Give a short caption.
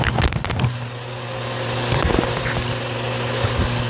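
Bissell vacuum running with a steady hum while grit and debris crackle and crunch as they are sucked up from a shag rug. There are scattered clicks.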